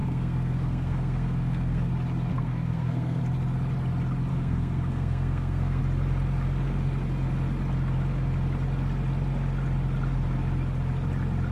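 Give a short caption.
Small boat's outboard motor running at a steady speed, a constant low drone with water rushing along the hull.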